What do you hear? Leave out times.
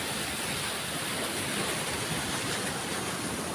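Irrigation canal water rushing fast in a strong current, a steady, even hiss with no breaks.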